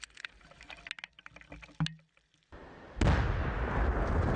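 Scattered sharp cracks and snaps, then a sudden loud explosive blast about three seconds in. A dense, steady rush of noise follows the blast and carries on.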